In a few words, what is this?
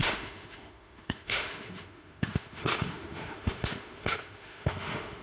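shotgun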